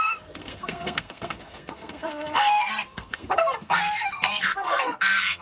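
Chickens squawking and clucking in alarm, a busy run of loud harsh calls that grows denser toward the end, set off by a man lunging at the birds to catch a goose.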